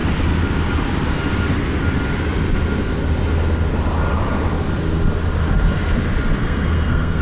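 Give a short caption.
A vehicle's reversing alarm beeping in an even series of short high beeps over a steady low engine rumble.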